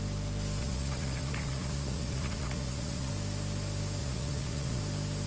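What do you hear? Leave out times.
Steady electrical hum and buzz with a faint high whine, the noise floor of an old film soundtrack.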